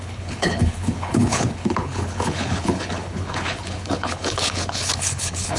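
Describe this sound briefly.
Cardboard boxes being pulled open and rummaged through.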